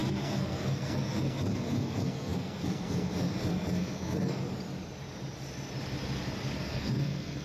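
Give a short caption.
Heavy trucks' diesel engines running, with a few short sharp hisses of air from the air brakes.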